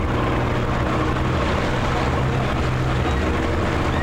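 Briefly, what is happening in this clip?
The outboard engine of an RNLI inflatable inshore lifeboat running under way, with a steady low hum over a hiss of wind and water.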